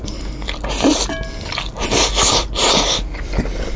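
A person slurping spaghetti noodles and chewing with a full mouth, with a few loud wet slurps in the middle.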